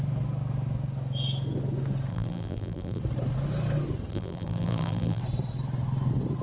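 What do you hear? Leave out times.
Engine of a moving road vehicle running steadily at cruising speed, with road and rumble noise.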